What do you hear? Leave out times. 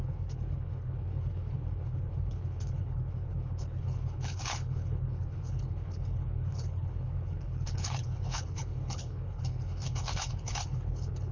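A 4x4x4 speedcube being turned fast by hand.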